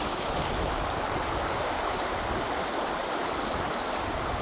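Fast river water rushing steadily over a shallow riffle, with an uneven low rumble of wind on the microphone.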